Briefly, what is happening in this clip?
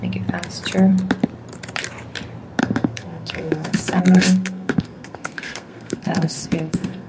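Computer keyboard typing, with keystrokes coming in quick, uneven runs.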